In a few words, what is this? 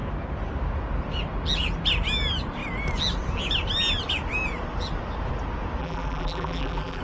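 bird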